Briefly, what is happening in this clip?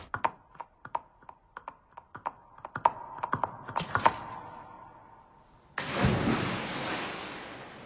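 A run of sharp knocks that come faster and louder.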